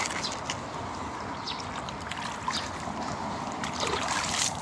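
Steady wind and water noise with many light clicks and knocks scattered through it.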